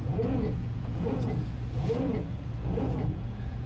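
Bizerba GSP HD automatic slicer running in automatic mode: a steady motor hum with a rising-and-falling drive sound that repeats a little faster than once a second as the carriage strokes back and forth.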